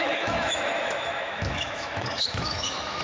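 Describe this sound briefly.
A basketball bouncing on a hardwood court, with players' voices throughout.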